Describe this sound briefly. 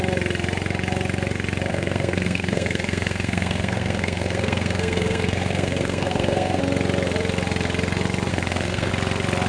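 Engine of a Vigorun VTC55090 remote-controlled tracked mower running steadily under load as it cuts through long grass, growing slightly louder as it drives closer.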